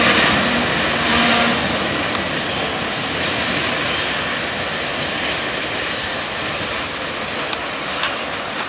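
Freight train's covered hopper cars rolling past on the rails and drawing away, a steady rolling noise that slowly fades. A brief squealing from the wheels in the first two seconds and a few clicks near the end; the sound cuts off suddenly just before the end.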